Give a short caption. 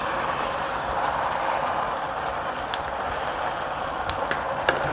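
Gungjung tteokbokki with bulgogi simmering in a hot pan: a steady bubbling sizzle of the sauce.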